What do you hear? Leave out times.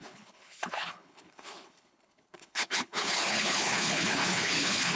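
Cordless drill-driver running screws through a metal bracket into wood in a few short bursts. After a quiet stretch with a few light knocks.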